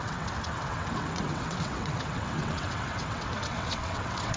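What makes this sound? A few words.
horse hooves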